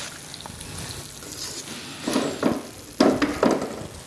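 Spatula stirring chicken tikka pieces through thick masala gravy in a wok, with a few louder strokes a little past halfway.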